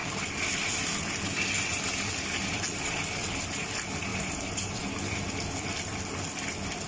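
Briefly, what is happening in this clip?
Minced garlic sizzling gently in oil in a wok, with a metal spatula stirring and clicking against the pan now and then.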